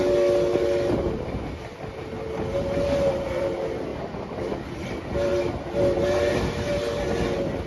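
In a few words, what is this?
steam whistle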